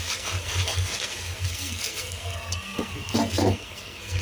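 Thin plastic grocery bags rustling and crinkling as they are handled and set down on a stone floor, with a sharp click right at the start and two louder rustles about three seconds in.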